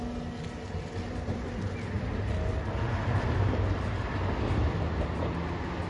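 Hiroden 800-series tram pulling away from the stop: a steady low rumble of its motors and wheels on the rails, mixed with road traffic, loudest midway.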